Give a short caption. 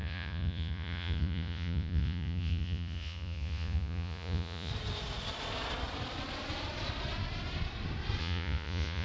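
Avro Vulcan B2 bomber's four Rolls-Royce Olympus jet engines, loud, as it makes a low pass overhead.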